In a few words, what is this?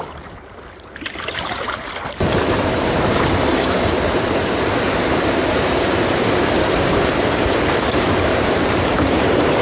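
river rapids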